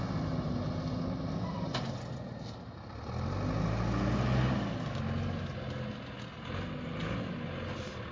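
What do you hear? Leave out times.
Heavy vehicle engine working under load, its pitch rising and falling several times as it is revved and eased off.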